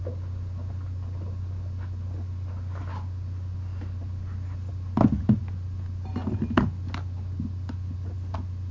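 Steady low electrical hum with a few knocks and clatters about five to seven seconds in, as of objects being handled close to the microphone.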